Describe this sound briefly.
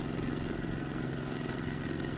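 Single-cylinder diesel engine of a two-wheel hand tractor (power tiller) running steadily under load while it pulls a loaded trailer through mud.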